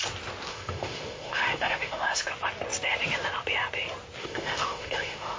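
Soft whispered speech, too quiet for words to be made out, with a short louder hiss under half a second in.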